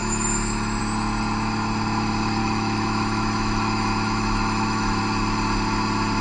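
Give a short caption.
Cummins QSM11 inline six-cylinder turbo diesel running at full power on a dynamometer. The load is being raised, so the engine is pulled down from about 2200 to 1400 rpm: its pitch falls slowly while it grows louder.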